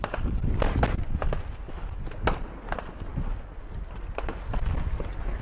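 Gunfire: a string of sharp cracks at uneven intervals over a heavy low rumble of wind and movement on a body-worn camera whose wearer is running.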